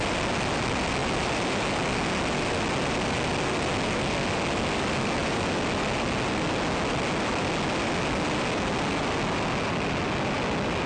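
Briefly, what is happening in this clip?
Onboard camera microphone on a radio-controlled Cessna 185 model in flight: a loud, steady rush of motor, propeller and wind noise that never changes in pitch.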